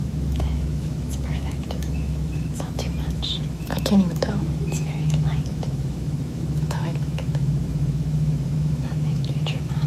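Soft whispering with faint taps and rustles as a makeup brush and a pink blush compact are handled, over a steady low hum.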